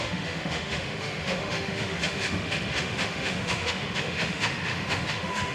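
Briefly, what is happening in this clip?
Bulleid West Country class steam locomotive 34007 'Wadebridge', a three-cylinder engine, passing with a train of coaches: rapid, regular beats over the rumble of the train.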